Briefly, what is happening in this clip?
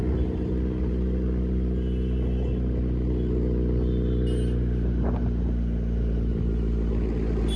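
Kawasaki Z900's inline-four engine with an SC-Project full exhaust, running steadily at low speed in third gear.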